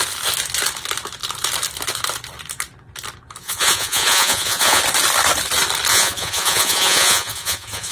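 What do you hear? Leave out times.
Small clear plastic bags of diamond painting drills crinkling as they are handled.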